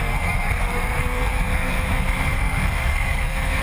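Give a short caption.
Heavy wind buffeting and road roar at a front-bumper microphone on a Subaru WRX STi at track speed.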